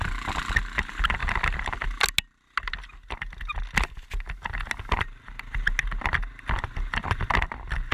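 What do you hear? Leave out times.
Quad bike (ATV) being ridden.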